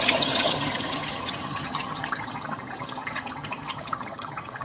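Thick blended tomato purée being poured from a bowl into a hot pot of browned minced beef and onions: a wet, gushing pour with small crackles from the hot pan, dying down gradually as the pour slows.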